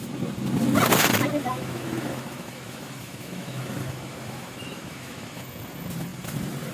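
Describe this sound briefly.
Street-side shop ambience: traffic on the road outside and indistinct voices over a steady low hum.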